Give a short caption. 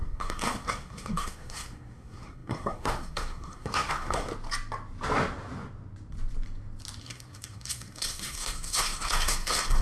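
Trading card box and packs being torn open by hand: several bursts of tearing and crinkling wrapper, with clicks and taps of cards and cardboard being handled.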